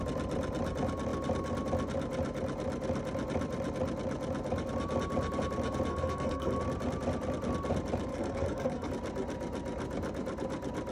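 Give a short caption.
Computerized embroidery machine stitching a design into a quilted pot holder.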